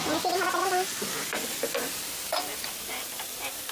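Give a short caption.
Raw chicken pieces sizzling as they are tipped into a hot frying pan of sautéed onion, garlic and ginger, over a steady frying hiss.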